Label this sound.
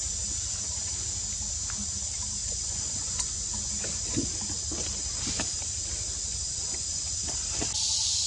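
insects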